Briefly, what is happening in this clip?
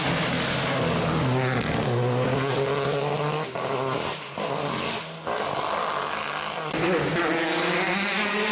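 Rally car engines revving hard as cars pass one after another, the pitch climbing through each gear, breaking at the shifts and dropping when the driver lifts and brakes.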